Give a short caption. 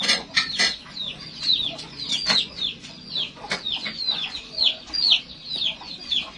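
Chicks peeping.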